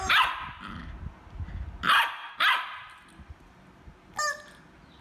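Welsh corgi puppy barking in play: three short, sharp barks, two of them close together about two seconds in, then a fainter brief sound near the end.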